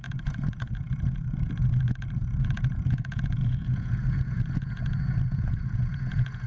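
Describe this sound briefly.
Mountain bike riding over a dirt forest trail, heard through a bike-mounted action camera: a steady loud rumble of tyres and frame vibration.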